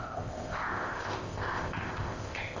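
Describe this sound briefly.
Sectional garage door being raised, rolling up its tracks with an irregular clatter and knocks.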